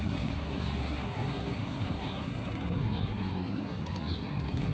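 Bicycle rolling over brick paving stones: a steady rumble from the tyres and the jolting frame, with faint short high chirps recurring under a second apart.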